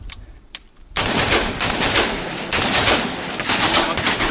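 Gunfire from automatic rifles at close range, in rapid bursts that start about a second in, with a couple of faint cracks before them.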